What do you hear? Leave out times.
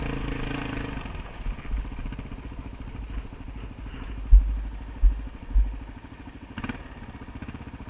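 Dual-sport motorcycle engine running while riding off-road, its revs rising and easing off several times.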